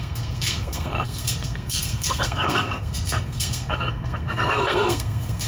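A blue-and-gold macaw and a red macaw play-wrestling beak to beak, with quick clicks and taps throughout. Two short, raspy vocal grumbles come partway through and near the end, the second the louder.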